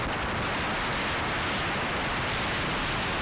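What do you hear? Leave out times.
Loud, steady rushing noise that overloads the recording: wind buffeting the microphone of a camera moving fast along a dirt trail, mixed with the rumble of the ride.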